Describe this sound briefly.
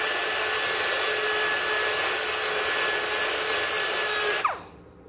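Power grinder working cured fiberglass.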